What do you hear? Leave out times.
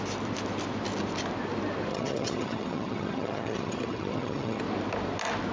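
A small knife cutting open a raw prawn on a plastic cutting board: faint crackling cuts and light taps.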